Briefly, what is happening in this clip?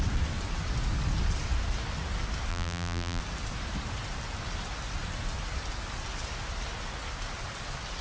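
Thunderstorm: steady rain hissing.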